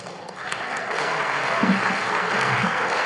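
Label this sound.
audience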